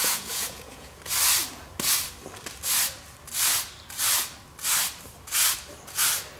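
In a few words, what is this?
broom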